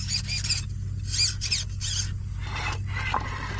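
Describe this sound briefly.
RC rock crawler driven on its Hobbywing Fusion SE brushless motor, whining and squealing in short irregular spurts as it crawls, with scraping, all over a steady low hum.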